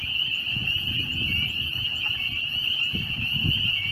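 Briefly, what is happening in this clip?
Dense chorus of spring peepers, a steady high-pitched peeping, with wood frogs quacking faintly underneath and an uneven low rumble.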